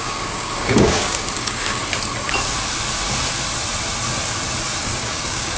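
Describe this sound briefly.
Water boiling hard in an aluminium saucepan on a gas stove, a steady hiss and bubbling.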